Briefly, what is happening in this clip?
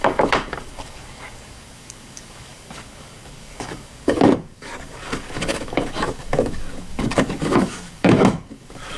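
Metal brake caliper wind-back adapters and tool pieces handled in and out of a hard plastic carry case: scattered clicks, knocks and rubbing.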